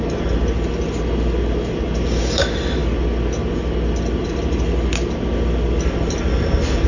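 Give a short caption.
A steady low hum, with faint rustling and a couple of light clicks as fresh coriander leaves are torn by hand and dropped onto a curry in a ceramic bowl.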